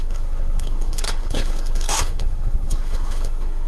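Foil wrapper of a trading card pack being torn open and crinkled by gloved hands, in a string of short rasps, the loudest about two seconds in.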